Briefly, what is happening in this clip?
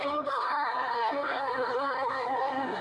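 A woman shouting and crying out in Khmer close to the microphone, with other voices overlapping, her cries long and drawn out with sliding pitch.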